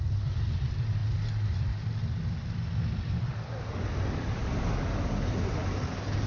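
KTM motorcycle engine running steadily under way, with wind and road noise on the camera microphone that swells about three and a half seconds in.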